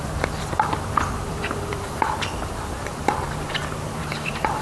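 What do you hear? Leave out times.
Pickleball rally.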